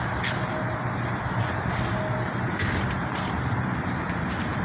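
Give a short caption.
Steady outdoor background rumble with a faint steady hum over it and a few small clicks scattered through.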